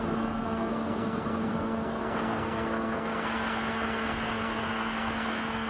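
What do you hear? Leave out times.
Onboard sound of a SkyHunter FPV plane in flight.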